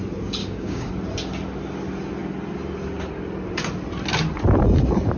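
Entrance doors being pushed open on the way out, with latch clicks around three and a half seconds in and a loud low thud about four and a half seconds in as the outer door swings, over a steady hum.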